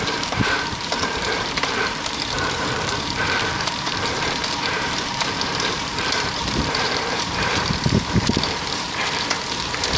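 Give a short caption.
Bicycle rolling on an asphalt road, picked up by a bike-mounted camera.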